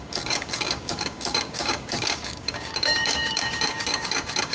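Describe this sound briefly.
Socket ratchet clicking on a bolt in a car engine bay.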